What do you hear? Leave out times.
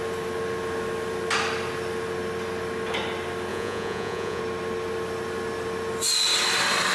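Vacuum lifter's pump running with a steady hum, with two light clicks from the lifting arm.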